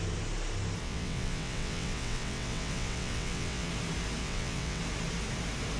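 Steady engine and airflow noise inside the cockpit of a Su-34 bomber in flight, a hiss spread across all pitches over a low rumble. The noise changes abruptly near the end.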